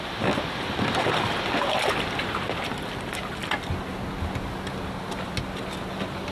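Open-air marina ambience of wind and water with a faint low steady hum underneath. In the first three seconds come several knocks and rattles as the outboard motor is handled on the wooden dock, then only a few light clicks.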